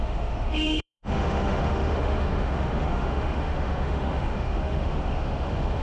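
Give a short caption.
Bus running on the road, heard from inside the driver's cabin: a steady, heavy rumble of engine and road noise.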